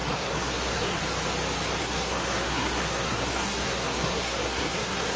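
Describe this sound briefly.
Portable band sawmill running and cutting a log: its engine and band blade make a steady, loud mechanical noise.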